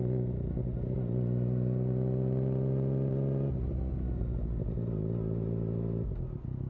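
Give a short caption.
Yamaha MT-09 three-cylinder engine with an Akrapovic exhaust, running at low revs while riding.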